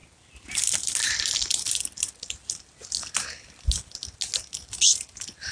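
Dry pine needles and twigs on the forest floor crunching and crackling. A dense run of crackles starts about half a second in, followed later by a few separate sharp cracks.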